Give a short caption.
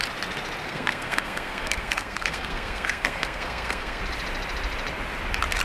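Wood fire crackling, with frequent irregular sharp pops, over a steady rushing noise.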